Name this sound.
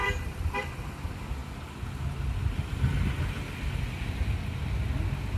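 car horn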